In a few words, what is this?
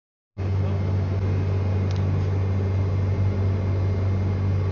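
refrigeration unit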